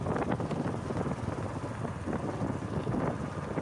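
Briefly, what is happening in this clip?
Wind buffeting the microphone over the steady noise of a moving vehicle, gusting up and down.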